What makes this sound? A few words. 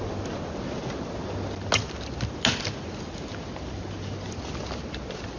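wood cracking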